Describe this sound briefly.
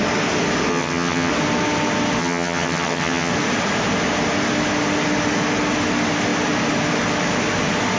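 Ice plant machinery running: a loud, steady mechanical drone and hiss with a few steady hum tones, one of them fading in and out.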